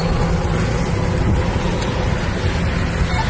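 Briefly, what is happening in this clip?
Steady road and wind noise from a vehicle driving along a highway, with a low rumble.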